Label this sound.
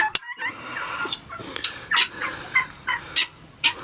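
guinea fowl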